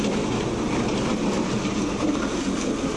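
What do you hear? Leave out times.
A vehicle engine idling steadily.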